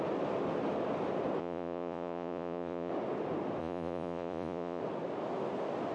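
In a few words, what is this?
rushing noise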